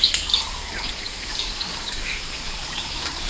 金龍湖休憩區, Dawu Township, Taitung County - Various bird tweets
in the morning, Various bird tweets, birds sound, Fly sound, Chicken roar
Binaural recordings, Sony PCM D100+ Soundman OKM II